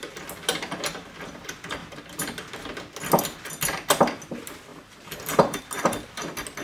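Irregular metallic clicks and clinks of a 22 mm socket on a 3/8-inch extension being worked up onto a lift-kit spacer bolt and turned by hand, with a few louder knocks of metal on metal.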